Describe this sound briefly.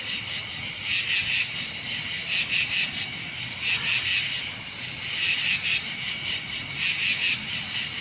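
Crickets and other night insects chirping in a steady chorus.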